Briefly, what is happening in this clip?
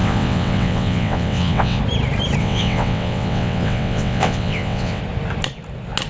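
Handling noise from reassembling a small domestic water pump motor.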